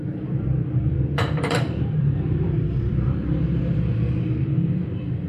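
A steady low machine hum in a workshop, with two sharp metallic clinks close together about one and a half seconds in, near a lathe's three-jaw chuck being handled.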